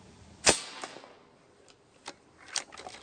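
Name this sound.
air rifle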